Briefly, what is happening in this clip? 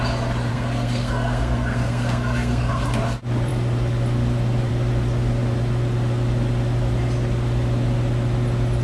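Steady low mechanical hum.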